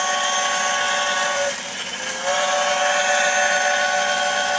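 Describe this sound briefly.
Model trains running on a layout, a steady whirring hiss of motors and wheels on track.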